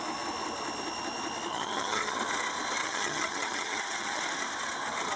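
Metal planetary gear train whirring at speed as a cordless drill and an electric motor drive its two inputs, with a high whine that rises in pitch about one and a half seconds in.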